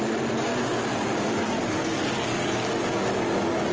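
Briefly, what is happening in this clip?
A pack of dirt late model race cars with GM 602 crate small-block V8 engines running laps around a dirt oval, a loud, continuous engine roar that rises and falls as the cars pass by.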